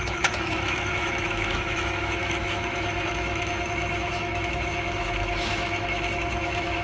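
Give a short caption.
Feeler toolroom lathe running: a steady hum with a constant whine from the spindle drive.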